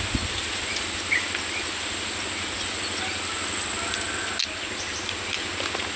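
A kitchen knife cutting pieces of pumpkin in the hand, making several short sharp clicks, the loudest just under four and a half seconds in, over a steady low rumble.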